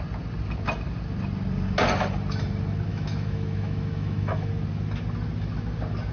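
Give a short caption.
Forestry forwarder's diesel engine running steadily as its hydraulic crane swings and grips logs.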